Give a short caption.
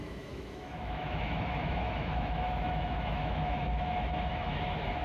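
An electric commuter train passing over a bridge, a steady running sound.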